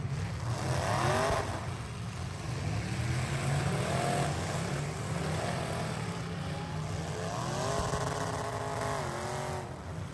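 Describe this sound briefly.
Several V8 demolition derby cars revving hard, their engines rising and falling in pitch over and over as they spin their wheels and drive around.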